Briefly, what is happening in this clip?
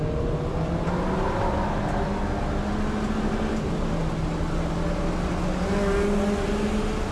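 A 2007 VW GTI's turbocharged 2.0-litre four-cylinder engine heard from inside the cabin while being driven hard. The engine note climbs under acceleration and drops back several times with shifts and lifts, over steady tyre and wind noise.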